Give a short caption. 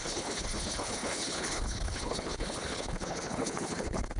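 Helicopter running on the helipad with its rotor turning: a steady, loud engine and rotor noise over a thin, steady high whine.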